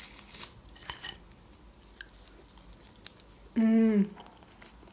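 Dried salted fish being torn apart by hand: a dry, crackling rip in the first second, then a few small crackles and clicks. About four seconds in comes a short hummed "mm" from a woman's voice.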